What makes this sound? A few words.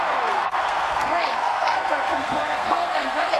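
tennis rally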